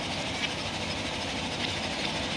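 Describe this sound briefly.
JCB 3DX backhoe loader's diesel engine running steadily under load while its backhoe digs sand, a constant mechanical din.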